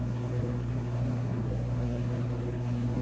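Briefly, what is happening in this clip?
Brastemp BWK14 14 kg top-load washing machine in its spin cycle, the drum spinning a load of wet towels.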